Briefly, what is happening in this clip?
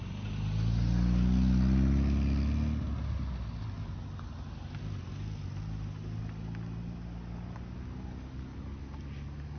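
Car engines as cars drive out.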